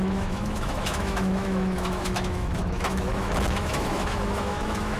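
Suzuki rally car's engine running at steady revs, heard from inside the cabin, with gravel and stones clattering against the underbody throughout.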